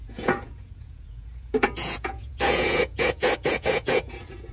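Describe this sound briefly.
Aerosol spray can hissing into the carburetor throat: several short choppy bursts.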